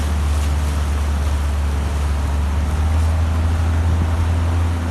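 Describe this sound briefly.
Outboard boat motor running steadily at low cruising speed, a loud low drone, with the wash of water and a little wind on the microphone.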